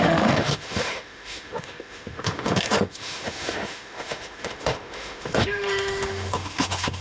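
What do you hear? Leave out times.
Packing tape being picked at and torn off a cardboard box.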